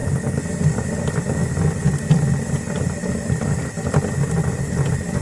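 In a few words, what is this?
faucet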